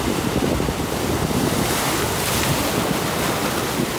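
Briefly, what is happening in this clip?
Ocean waves breaking and white water washing over a rock ledge.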